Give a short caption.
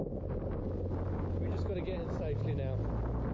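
Loud wind buffeting the microphone over the steady drone of an outboard motor driving a small rigid inflatable boat through choppy sea.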